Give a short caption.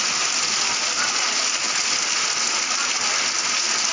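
Heavy rain pouring steadily, a downpour hard enough to flood the street, heard as an even, unbroken hiss.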